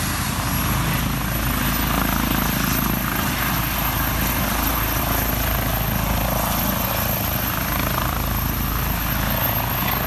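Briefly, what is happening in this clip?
Airbus EC135 rescue helicopter running its turbines and rotors, a steady loud rush with a thin high whine.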